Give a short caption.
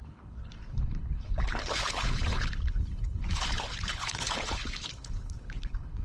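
Hooked bass splashing and thrashing at the water's surface as it is brought to the boat.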